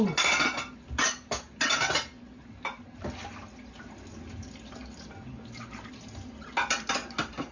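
Ceramic plates clattering against each other and a plastic dish drying rack as they are rinsed and set in place. The clatter comes in a quick run over the first couple of seconds and again near the end, with a tap running faintly in between.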